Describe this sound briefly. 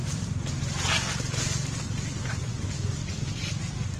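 Outdoor ambience: a steady low rumble with scattered short rustles and crackles.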